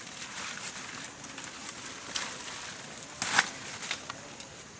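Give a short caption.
Leaves rustling and crackling, with sharp snaps of plant stems, as wild greens are pulled and picked by hand in thick undergrowth. The rustles come irregularly.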